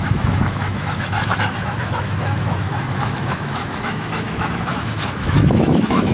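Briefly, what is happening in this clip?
A dog panting.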